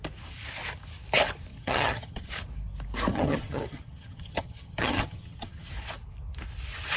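Irregular scraping and rustling strokes, one or two a second, over a low steady hum.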